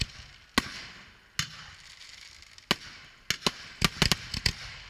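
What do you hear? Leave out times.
Aerial fireworks display: rapid volleys of sharp bangs and crackling from bursting firework shells. The volleys come in waves.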